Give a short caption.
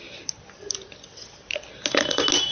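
Slate pencils being bitten and chewed: irregular sharp crunches that come in clusters.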